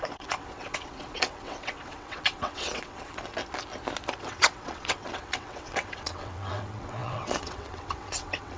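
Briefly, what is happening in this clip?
Close-miked mouth sounds of a person biting and chewing saucy giant prawn meat: a steady run of wet smacking and short sharp clicks.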